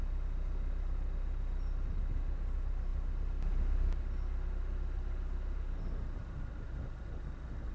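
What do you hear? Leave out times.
Narrowboat's inboard diesel engine running steadily while cruising.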